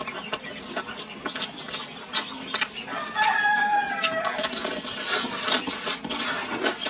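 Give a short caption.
Close-up chewing and crunching of a crispy fried chicken leg, with sharp crackles of the crust throughout.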